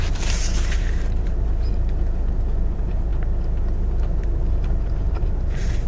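Steady low rumble of a car idling, heard inside the cabin. A paper napkin rustles at the start, a short crisp rustle comes near the end, and faint chewing ticks fall between.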